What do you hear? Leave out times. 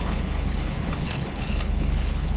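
Off-road 4x4's engine running with a low, steady drone as the vehicle drives a rutted mud track, with frequent rattles and jangles of loose parts.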